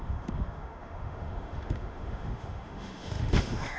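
Low wind rumble and handling noise while a cardboard box is carried by hand, with a short knock about three and a half seconds in as the box is set down on the asphalt.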